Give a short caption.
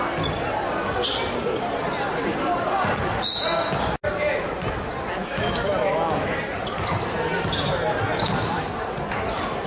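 Basketball dribbled on a hardwood gym floor, with spectators' voices and shouts echoing around a large gymnasium.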